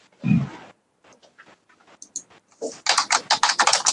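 Computer keyboard typing: scattered keystrokes, then a quick run of about ten keystrokes near the end. A single dull thump comes about half a second in.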